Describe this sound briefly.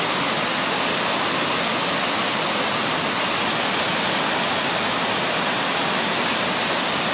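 Rushing whitewater of river rapids: a loud, steady roar of churning water over rocks.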